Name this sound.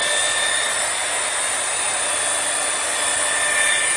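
car polisher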